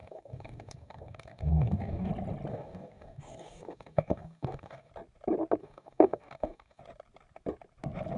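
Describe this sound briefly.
Underwater sound of a diver working the river bed, with bursts of bubbling rumble and sharp clacks of rocks and gravel being shifted.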